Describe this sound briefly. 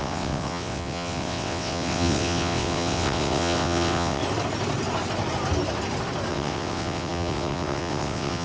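Roller coaster mine train rumbling and rattling along its track with a steady clatter and a few knocks, mixed with wind and riders' voices.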